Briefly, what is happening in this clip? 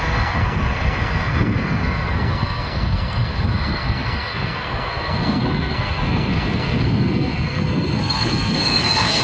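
Fairchild Dornier 328JET's two Pratt & Whitney Canada PW306B turbofans at takeoff power: a steady whine over a rumble during the takeoff roll.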